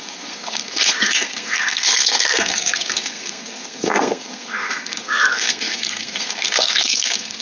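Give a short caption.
Water dripping and trickling as rinsed, chopped banana stem pieces are lifted out of a basin of water onto a steel plate, in irregular short splashes.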